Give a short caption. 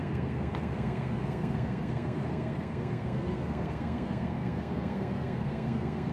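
Steady machine hum: an even rushing noise over a faint low drone, unchanging throughout.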